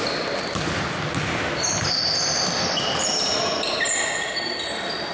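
A basketball bouncing on a hardwood gym floor, three sharp bounces in the first two seconds, followed by sneakers squeaking on the court, over echoing voices.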